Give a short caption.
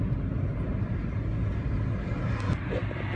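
Car engine and tyre noise heard from inside the cabin while driving, a steady low rumble.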